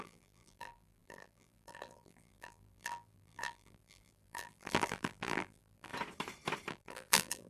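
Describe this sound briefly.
Pieces of crushed dry instant ramen noodles dropped one after another into a nonstick frying pan, each landing with a sharp tick or clink, in scattered quick runs.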